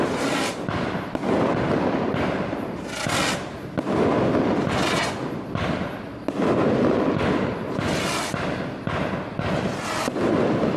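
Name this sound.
firework cake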